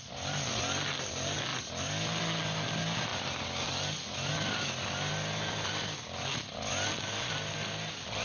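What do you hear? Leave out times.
iPower ABC435 brush cutter's small engine running at high revs as its cutting head mows through wilted grass. Its pitch keeps rising and falling as the throttle is worked under load.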